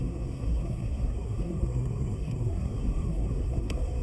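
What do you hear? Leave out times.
Car interior noise while driving on a wet road: a steady low rumble of engine and tyres, with a few faint clicks.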